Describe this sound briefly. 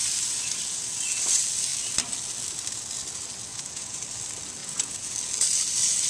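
Chicken thighs and bacon-wrapped beef steaks sizzling on a hot kamado grill grate. The hiss swells at times, and the metal tongs turning the meat make a few sharp clicks.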